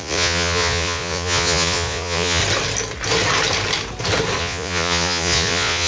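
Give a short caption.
Small seashells (liswit) being washed in water.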